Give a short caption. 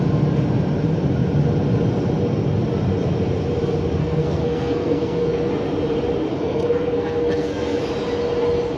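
An 81-553.3 metro train pulling into a station.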